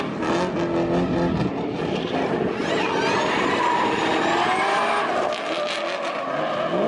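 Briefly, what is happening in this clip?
Drift car engines revving hard, pitch rising and falling over and over as the throttle is worked, with tyres squealing and skidding as the cars slide sideways and spin.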